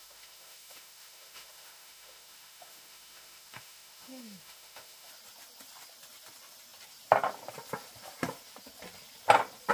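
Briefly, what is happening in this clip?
Kitchen utensils and cookware clacking and knocking.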